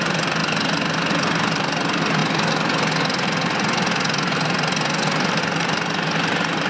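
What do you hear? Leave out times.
Steam donkey yarding engine working its main lines.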